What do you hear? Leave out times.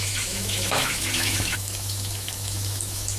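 Chicken pieces deep-frying in hot oil in an iron kadai, giving a steady sizzle, with a low hum under it for most of the time.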